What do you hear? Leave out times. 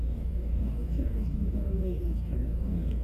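Steady low drone of a car's engine and road noise heard from inside the moving cabin, with faint voices over it.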